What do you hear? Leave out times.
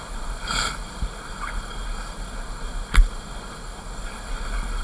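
A single sharp click.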